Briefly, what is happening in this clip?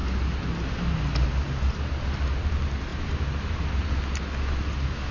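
Wet city street in the rain: a steady low wind rumble on the microphone over traffic noise, with car tyres hissing on the wet road.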